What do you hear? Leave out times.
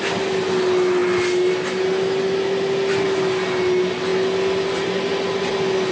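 Wet-extraction upholstery cleaner's vacuum motor running with a steady whine over a hiss of suction as the hand tool is drawn over a mattress.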